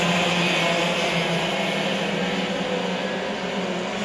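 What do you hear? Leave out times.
Two-stroke racing kart engines running on track, several at once: one steady drone holds its pitch while fainter engines rise and fall in pitch around it.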